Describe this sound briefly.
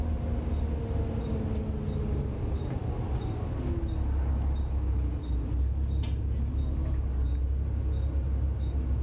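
A Volvo B7TL double-decker bus under way, heard from the upper deck. Its diesel engine runs with a steady low drone, joined by the whine of the cooling fan (the 'hoover') and the ZF automatic gearbox.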